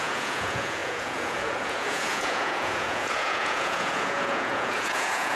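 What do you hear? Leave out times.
Ice hockey play in an indoor rink: a steady, loud noise of the hall with scattered sharp scrapes and clacks from skates, sticks and puck on the ice.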